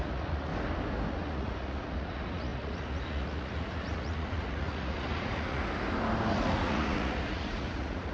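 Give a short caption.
Steady outdoor road-traffic noise.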